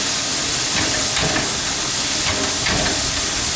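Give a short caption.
Steam hissing steadily from standing steam locomotives in steam, with occasional faint clicks.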